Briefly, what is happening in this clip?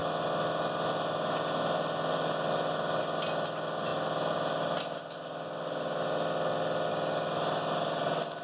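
Pneumatic air ratchet running almost without pause, a steady whirring hiss, as it turns bolts.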